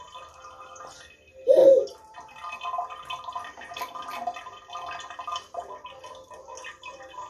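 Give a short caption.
Water trickling and dripping from a bidet tap into the bowl.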